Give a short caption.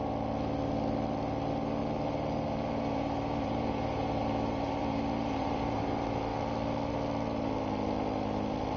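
Paramotor engine and propeller running steadily at cruising throttle in low flight.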